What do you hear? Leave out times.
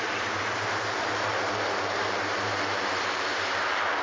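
Airbus A400M's four Europrop TP400 turboprops running loud during the landing roll, their propellers in maximum reverse pitch to slow the aircraft.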